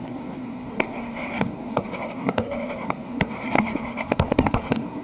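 Stylus writing on a tablet: a series of sharp taps and clicks as the pen tip strikes and lifts from the surface, bunched closely together a little before the end. A faint steady hum runs underneath.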